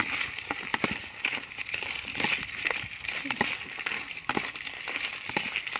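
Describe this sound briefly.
Small crabs being stirred with a spoon and fingers in a plastic bowl: a run of irregular clicks and rattles from the shells and the spoon knocking the bowl, over a steady high hiss.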